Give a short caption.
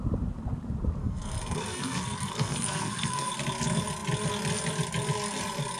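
Steady mechanical running noise aboard a sailing yacht with a constant hum.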